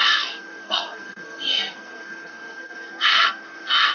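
A woman whispering a chant in short breathy syllables, about five of them, the two near the end loudest.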